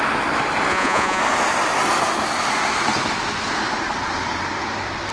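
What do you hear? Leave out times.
Steady road traffic noise with the low hum of a large idling diesel engine that wavers in pitch.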